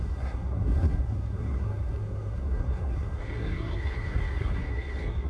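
A car driving, with a heavy steady rumble of engine and road noise. A thin high whine sounds over it from about halfway through for a couple of seconds.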